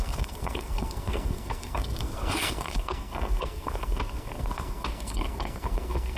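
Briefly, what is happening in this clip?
Close-miked eating sounds: mouthfuls of spicy cold naengmyeon noodles being chewed, a dense run of irregular sharp wet clicks.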